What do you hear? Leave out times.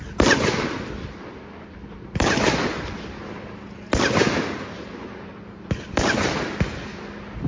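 Tres (Thing 3) 300-shot compound firework cake firing.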